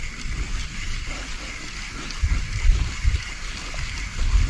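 Sea water washing and splashing, with low rumbles about two and a half seconds in and again near the end.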